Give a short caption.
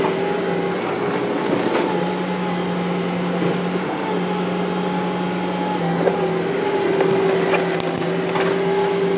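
Hitachi Zaxis 200-5G excavator's diesel engine and hydraulics running steadily with a constant whine as the bucket works logs.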